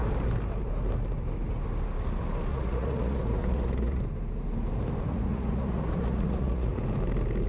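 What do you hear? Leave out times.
Sodi RT8 rental go-kart's petrol engine running hard, its pitch rising and falling as the revs change through the corners. It is heard up close from a camera mounted on the kart itself.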